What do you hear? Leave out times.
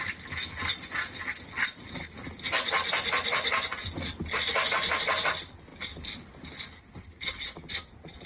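Popcorn kernels rattling inside a glass jar as it is tilted and shaken by hand, in two spells of rapid rattling.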